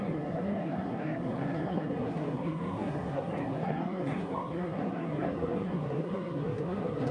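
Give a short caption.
Cabin sound of a JR Shikoku 2000 series diesel tilting train under way: a steady engine and running drone, with tones that rise slowly as the train gathers speed.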